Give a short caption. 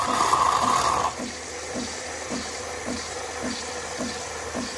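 Nespresso Lattissima One frothing oat milk.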